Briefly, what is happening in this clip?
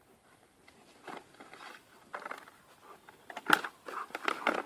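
A dog chewing, knocking and pushing a plastic flowerpot about, with irregular sharp clicks and crinkly scraping of the plastic under its teeth and paws.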